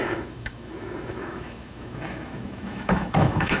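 Hands working a single-stage reloading press: faint handling, then a short cluster of sharp clicks and knocks a little after three seconds in as the cartridge is handled at the ram and shell holder.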